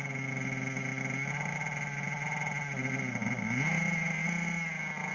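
Thundertiger SSK nitro monster truck's small two-stroke glow engine running unevenly. Its revs sag about two and a half seconds in, then pick back up louder, and it starts to die away right at the end.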